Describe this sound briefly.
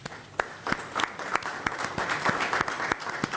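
Applause.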